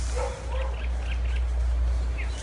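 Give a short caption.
Small birds chirping in short repeated calls, over a steady low rumble on the microphone.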